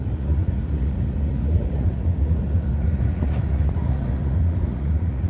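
Freight cars of a slow-moving Norfolk Southern freight train rolling past: a steady low rumble of steel wheels on rail, with a few faint clanks.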